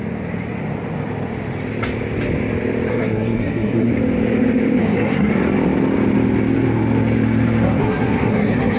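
A motor engine running nearby, with a steady hum that grows louder about three and a half seconds in and eases off near the end.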